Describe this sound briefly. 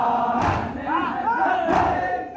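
A crowd of men chanting a Muharram nauha in unison, punctuated by matam.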